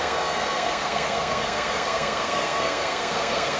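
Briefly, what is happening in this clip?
Hair dryer running steadily.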